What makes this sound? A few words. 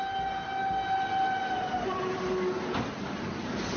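train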